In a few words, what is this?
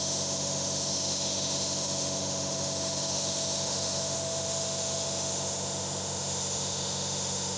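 spray gun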